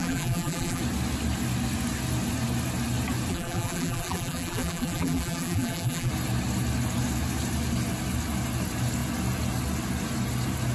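Mushrooms and vegetables sizzling in oil in a stainless steel pan as they are stirred with a wooden spatula, with a few faint clicks near the middle. Under the sizzle runs a steady low mechanical hum, the loudest part of the sound.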